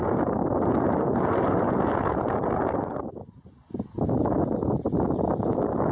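Wind buffeting the camera microphone: a loud, rough rumble that dies away for about a second a little past the halfway point, then gusts back in.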